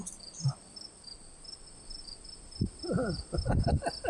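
Crickets chirping steadily, a few short chirps a second. About three seconds in, a man's voice cuts in with a string of short, broken vocal sounds, louder than the crickets.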